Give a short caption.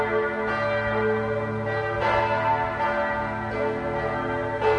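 The Church of Saint Sava's bells pealing continuously: several bells of different pitch struck in quick, overlapping succession, their tones ringing on beneath the strokes.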